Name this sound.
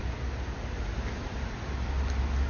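wind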